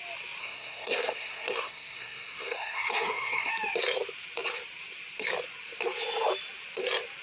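Metal spatula stirring and tossing cabbage in a metal wok, scraping and knocking sharply against the pan about once a second over a light sizzle.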